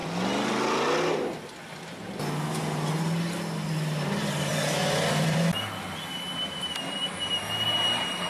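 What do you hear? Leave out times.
Off-road 4x4 racing prototypes' engines revving hard in repeated bursts, pitch climbing and dropping again and again as they crawl and power over rocks and up a steep slope.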